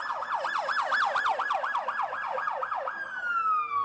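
Police car siren in a fast yelp, its pitch rising and falling about four to five times a second. About three seconds in it changes to a single long falling wail.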